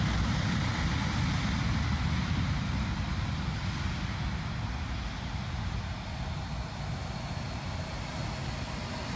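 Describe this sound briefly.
Airbus A350's Rolls-Royce Trent XWB jet engines at takeoff power as the airliner rolls down the runway.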